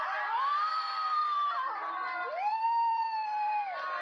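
A voice letting out two long, high-pitched held shrieks, each sliding up and then holding, the second starting about two and a half seconds in: a reaction to a birthday surprise prank.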